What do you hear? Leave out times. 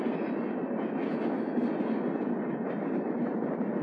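Express train coaches running at speed through a rock tunnel, heard from an open coach doorway: a loud, steady din of wheels on rail, echoing off the tunnel walls.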